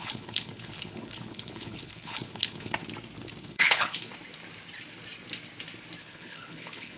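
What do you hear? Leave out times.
Wood fire in an open stone hearth crackling, with scattered sharp pops.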